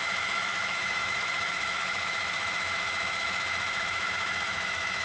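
Food processor running steadily, its motor and blade whining at one constant pitch as it purees boiled taro with a little ice water into poi.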